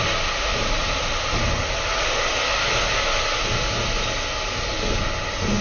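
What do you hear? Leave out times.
Tomatoes and ginger-garlic paste sizzling in hot oil with fried onions in a metal pot, stirred with a spatula: a steady frying hiss with a few sharp taps and scrapes of the spatula against the pot.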